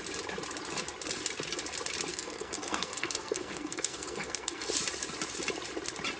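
Hot oil sizzling and spitting in a clay pot, a dense run of quick sharp crackles, as a tempering is fried.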